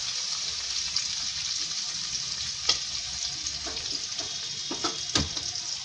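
Freshly added chopped raw onion sizzling steadily in hot oil in a kadai with whole spices, stirred with a steel spatula that scrapes and clicks against the pan a few times, with one sharp knock about three-quarters of the way through.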